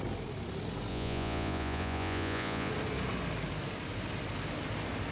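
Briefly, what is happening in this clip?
Cars driving across the crossing on a wet road: a steady hiss of tyres on wet asphalt.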